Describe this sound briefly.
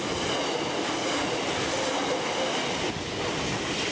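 Freight train's container wagons rolling past at speed close by, a steady loud rumble of steel wheels on rail with clicks over the rail joints.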